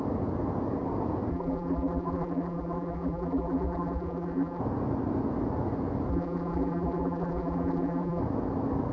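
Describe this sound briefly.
Steady low rumble of downtown city ambience, distant traffic blending into a constant wash.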